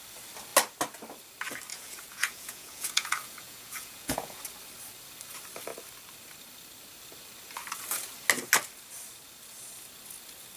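Hands handling craft materials close to the microphone: scattered light clicks, taps and rustles as a ribbon strip is glued and pressed into place, with a couple of sharper clicks about eight seconds in.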